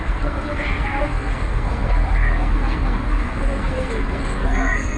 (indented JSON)
{
  "title": "Shanghai Railway Station - In the train station plaza",
  "date": "2013-11-23 13:31:00",
  "description": "In the train station plaza, Store ads sound, Traffic Sound, The crowd, Binaural recording, Zoom H6+ Soundman OKM II",
  "latitude": "31.25",
  "longitude": "121.45",
  "altitude": "11",
  "timezone": "Asia/Shanghai"
}